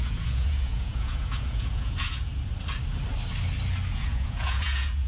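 Pressure washer running: a steady low motor rumble under a hissing water jet that surges louder four times.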